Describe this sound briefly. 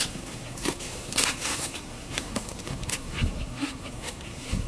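A person chewing and crunching food close to the microphone, with irregular small clicks and crackles over a faint steady low hum.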